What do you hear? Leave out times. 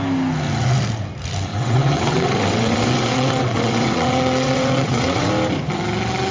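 Engines of several demolition derby cars revving up and down at once, loud, their pitches rising and falling over one another as the cars drive and ram in the arena.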